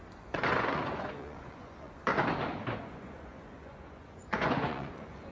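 Fireworks going off: three bangs about two seconds apart, each trailing off over about a second.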